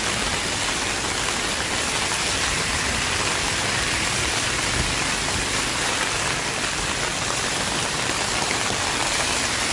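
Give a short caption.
Steady rain falling in a city street: an even, continuous hiss of drops on surfaces.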